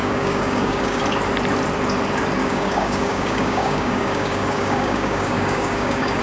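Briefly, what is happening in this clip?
Aquarium water trickling steadily from the tank's filter, with a steady hum underneath and a few faint drips.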